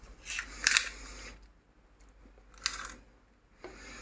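Small retractable tape measure in a plastic case being handled and its tape pulled out. There are a few short clicks and rustles, the loudest about a second in and another near three seconds.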